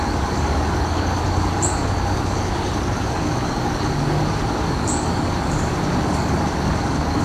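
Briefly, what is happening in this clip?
Outdoor ambience of insects trilling steadily in high, fast pulses, over a low steady rumble.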